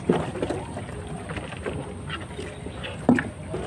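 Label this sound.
splashing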